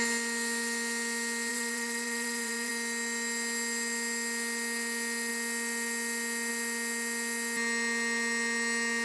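Compressed-air vacuum fluid extractor running: a steady air hiss with a strong humming whistle as its venturi pulls vacuum on the fuel line to draw out fuel and rust particles from the gas tank. The tone shifts slightly near the end.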